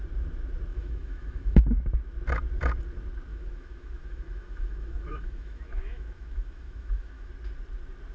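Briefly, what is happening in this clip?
Wind buffeting a head-mounted action-camera microphone as a steady low rumble.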